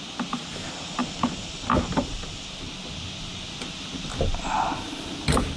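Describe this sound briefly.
Scattered small clicks and taps of metal air-conditioning line fittings and a hose-clamp tool being handled.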